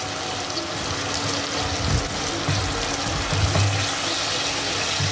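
Sliced onions and chopped tomatoes sizzling steadily in hot oil in a steel pot, stirred with a spatula.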